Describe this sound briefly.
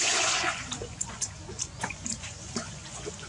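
Water splashing and dripping.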